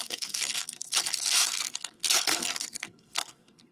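Foil wrapper of a Panini Mosaic basketball card pack crinkling and tearing as it is pulled open by hand, in irregular bursts, the loudest about two and a half seconds in; it stops shortly before the end.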